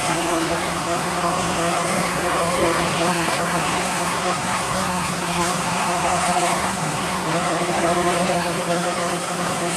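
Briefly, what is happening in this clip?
Quadcopter drone's four motors and propellers whining steadily in a hover, the pitch drifting a little as it holds and shifts position. This is a test flight after a repair, and the drone is flying normally.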